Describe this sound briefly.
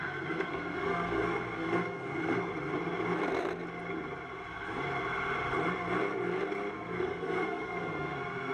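Volvo 240 estate banger race car's engine running hard under racing, heard from inside the stripped cabin, its pitch rising and falling as the driver works the throttle.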